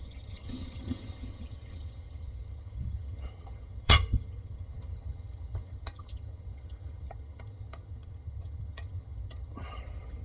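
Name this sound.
pouring water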